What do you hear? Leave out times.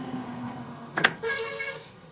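Several sharp metal knocks and clanks while the rotavator gearbox housing is set up in the lathe's four-jaw chuck.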